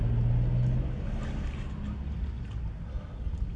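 Pool water sloshing and splashing as a man swims through it, with a low steady hum lasting about a second near the start and coming back near the end.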